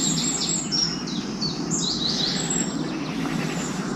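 A songbird singing a run of quick, repeated high notes, about five to the second, over faint outdoor background noise.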